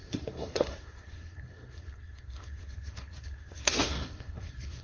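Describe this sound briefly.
Paper and a tape measure being handled on a sheet of kraft paper.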